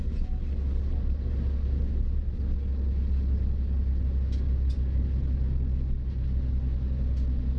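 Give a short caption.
Interior noise of a moving double-decker bus: a steady low engine rumble and road noise.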